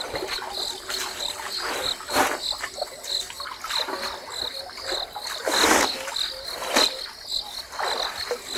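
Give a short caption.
African elephants drinking at a waterhole.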